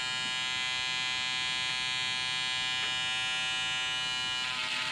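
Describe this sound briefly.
SLITE mini linear electric sander pen running steadily at high speed, with several louder, rougher spells as its coarse-grit pad is pressed against plastic model-kit nubs and sands through them.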